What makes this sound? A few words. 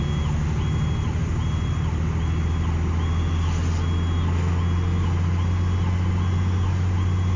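fire truck engine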